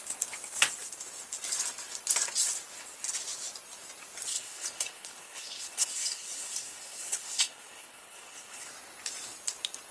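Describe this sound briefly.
Hands working a hot glue gun along a styrofoam plate strip.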